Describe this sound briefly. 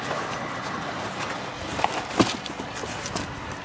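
Fabric rustling as a dust guard panel is pushed and tucked into place by hand, with scattered light knocks and clicks of handling.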